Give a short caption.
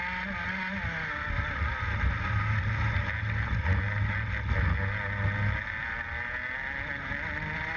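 Rotax two-stroke kart engine heard from onboard, revving up and falling back repeatedly as the kart laps.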